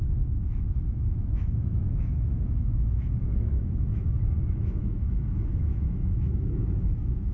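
Wind buffeting the microphone: a loud, steady low rumble, with a few faint ticks now and then.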